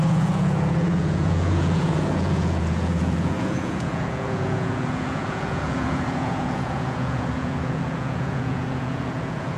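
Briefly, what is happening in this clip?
1970 Dodge Charger R/T's 440 cubic-inch V8, with headers and Flowmaster dual exhaust, idling steadily.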